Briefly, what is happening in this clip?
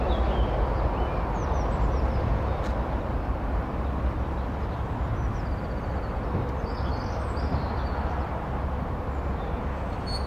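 Diesel multiple-unit passenger train approaching and passing.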